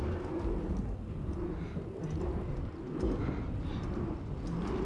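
Mountain bike tyres rolling fast over a pump track, a loud steady low rumble that swells and eases as the bike pumps through the berms.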